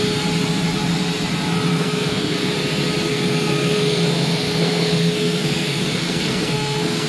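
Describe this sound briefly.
Hoover Preferred/Spirit upright vacuum cleaner running on carpet.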